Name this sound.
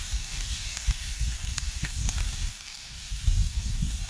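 frying pan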